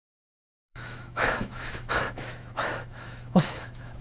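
Dead silence for about a second, then a man breathing hard in quick gasps, two or three a second, over a faint steady hum.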